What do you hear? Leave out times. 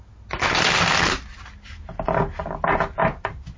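A deck of tarot cards being shuffled by hand: irregular flicks, taps and clusters of crisp card rustling.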